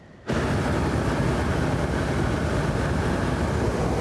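Hot-air balloon propane burner firing just overhead: a loud, steady roar of flame that starts abruptly about half a second in.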